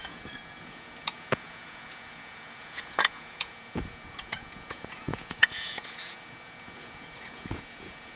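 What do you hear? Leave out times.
Foam blocks being slid, pushed against a fence and set down on a foam-cutting board, sped up: scattered light clicks and knocks with a few short rubbing swishes, under a faint steady high whine.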